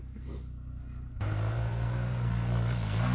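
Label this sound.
dirt bike engine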